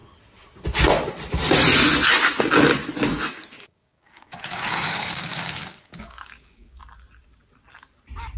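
Paper coffee bag crinkling and rustling as it is handled, in two noisy, crackly bursts: one of about three seconds, then a shorter one of about a second and a half.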